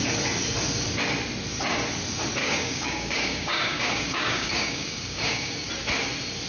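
A hammer striking steel about eleven times, roughly one blow every two-thirds of a second, with a quicker run of blows in the middle, each blow ringing briefly. Behind it is a steady hiss from the welding shop.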